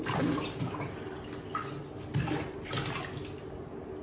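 Bathtub water splashing and sloshing as a cat dips its paw into the filled tub, in two bouts: about half a second in and again around two and a half seconds in.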